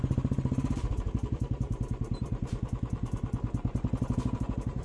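Royal Enfield single-cylinder engine running at low revs with a steady, quick beat of exhaust pulses as the bike crawls over a rough dirt track. The beat drops slightly in pitch about a second in.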